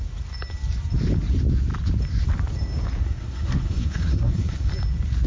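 Steady low rumble of wind on the microphone over water buffalo walking through dry grass, with faint hoof steps.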